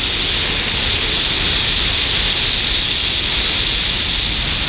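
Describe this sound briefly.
Steady rushing wind and road noise from a vehicle driving on a paved road, with wind buffeting the microphone.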